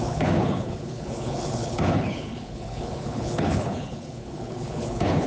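Large drop forging hammer striking a glowing hot workpiece in its die: four heavy blows about one and a half seconds apart, each ringing out before the next.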